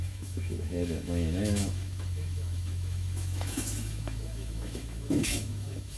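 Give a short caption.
Scattered knocks and clatter of someone rummaging off-camera for a part.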